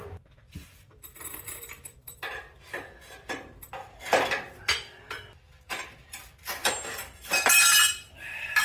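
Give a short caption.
A dozen or so irregular metal clanks and knocks, some ringing briefly.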